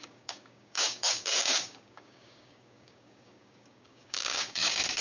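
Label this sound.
plastic wrap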